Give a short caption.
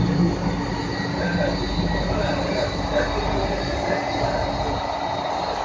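Interior sound of an SMRT C751B metro train running through a tunnel: a continuous rumble of wheels on rail.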